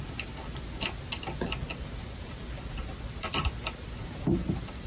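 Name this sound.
screw handling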